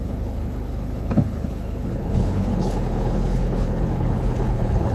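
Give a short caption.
A car pulling away and gathering speed, its engine and tyre noise rising steadily.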